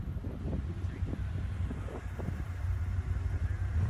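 Can-Am Outlander 1000 ATV's V-twin engine idling with a steady low rumble.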